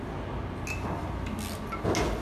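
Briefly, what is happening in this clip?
Irregular clicks, knocks and scrapes of hand tools and metal parts on a diesel engine's cylinder head while the compression tester is moved on to the next cylinder.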